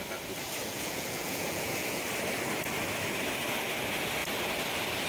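Sea surf washing on the shore: a steady rush of breaking waves that swells over the first couple of seconds and then holds.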